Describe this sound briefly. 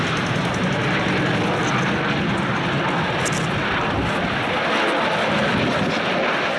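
A single-engine J-10 fighter jet flying past, its engine noise loud and steady throughout.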